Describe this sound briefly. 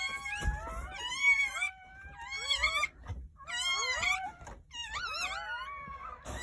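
Newborn Jindo puppies crying.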